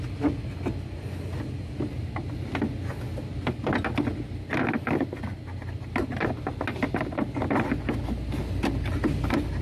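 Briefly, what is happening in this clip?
Scattered clicks, knocks and light rattles of hand work on plastic clips and fasteners, as the radiator lower shroud cover is taken off in the engine bay.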